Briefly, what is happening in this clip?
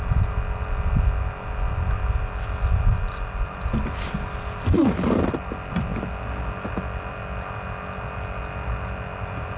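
Handling noise as a small catfish is unhooked in a boat: irregular low bumps and rustling.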